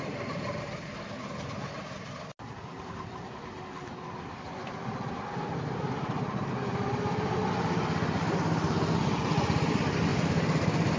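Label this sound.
go-kart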